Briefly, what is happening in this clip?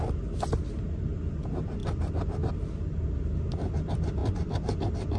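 A coin scratching the coating off a lottery scratch-off ticket: a steady rasping made of rapid back-and-forth strokes.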